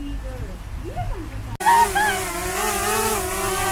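Small quadcopter drone's propellers buzzing. The steady, high whine wavers slightly in pitch and cuts in suddenly about two seconds in, after a quiet start.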